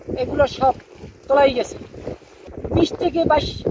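A man speaking in short phrases with brief pauses: the speech of an interview at a microphone.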